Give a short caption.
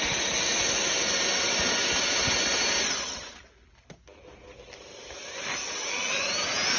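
Handheld electric paddle mixer churning a tub of hemp hurd, lime and water for hempcrete.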